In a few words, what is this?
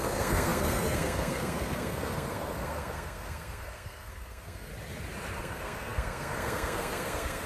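ocean waves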